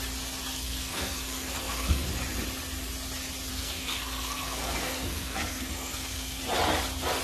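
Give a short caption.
Upholstery extraction hand tool hissing steadily as its suction pulls over velvet couch fabric in repeated strokes.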